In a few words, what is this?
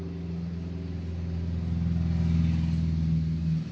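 engine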